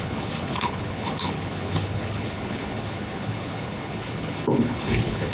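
Mostly quiet handling at a workbench: a few faint clicks, then a sharp knock about four and a half seconds in as a small bottle of leather dye is set down on the bench after its dauber cap is pulled out, followed by another click.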